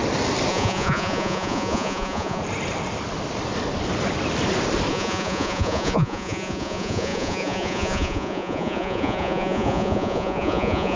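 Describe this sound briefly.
Surf breaking and washing over a rocky cobble shore, with wind buffeting the microphone.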